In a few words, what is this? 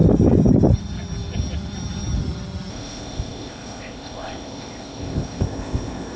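engine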